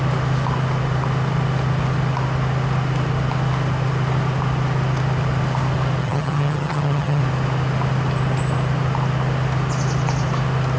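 A steady low hum, with faint irregular clicks and small knocks scattered through it and a brief crackle about nine and a half seconds in.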